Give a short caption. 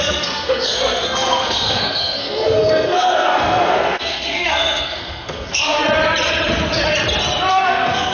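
A basketball bouncing on a hardwood gym floor during a game, with voices echoing around the hall.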